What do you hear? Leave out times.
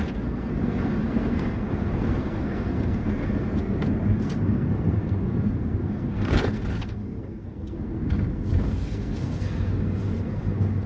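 Car in motion heard from inside the cabin: a steady low rumble of engine and road noise.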